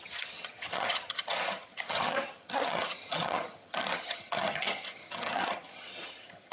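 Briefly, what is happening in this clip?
Corroded lower heating element of an electric water heater being unscrewed from the tank: irregular scraping and grating of metal threads, with clicks of hand tools.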